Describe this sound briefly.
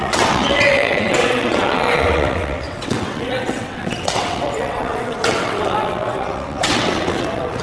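Badminton rackets striking a shuttlecock during doubles rallies: sharp hits at irregular intervals.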